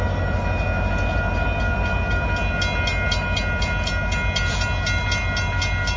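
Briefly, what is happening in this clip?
Union Pacific freight train's diesel locomotives rumbling past close by. A grade-crossing warning bell rings steadily over the rumble throughout.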